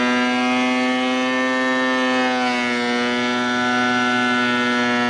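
Benchtop thickness planer running with a steady, loud motor whine while planing a white oak board; the pitch sags slightly about halfway through.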